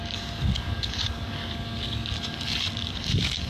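Gloved fingers scraping and poking through wet, clumped soil to pick out a coin: soft scuffs and rustles, with a louder thump just before the end.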